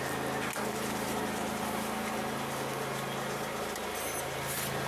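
Lawn mower engine running steadily, a low even hum. Two short clicks, one about a second in and one near four seconds.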